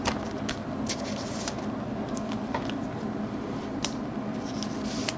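Trading cards being handled and sorted by hand on a table: faint rustling with scattered small clicks and taps as cards slide and are set down.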